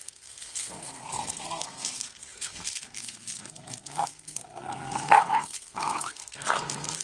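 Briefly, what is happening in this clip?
Puppies play-growling as they wrestle, in short rough bouts throughout.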